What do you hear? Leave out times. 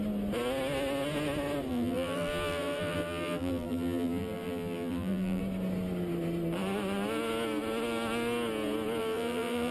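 Yamaha Banshee ATV's twin-cylinder two-stroke engine under way.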